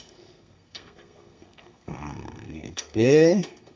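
Small sharp clicks, twice in the first second, as an RCA cable plug is handled and pushed into a power amplifier's rear input jack, followed by about a second of cable-handling rustle.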